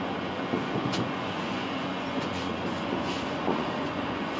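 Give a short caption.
Steady noise inside a moving cable car gondola.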